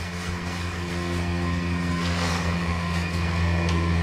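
Steady low electric hum of a small fan motor running, with a few faint clicks.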